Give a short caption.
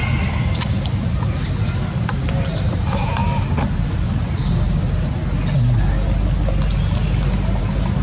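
Steady high-pitched chorus of insects, two even pitches held without a break.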